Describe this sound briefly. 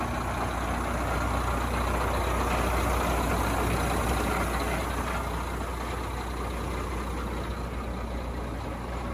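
Renault Lander 460 truck's six-cylinder diesel engine idling steadily.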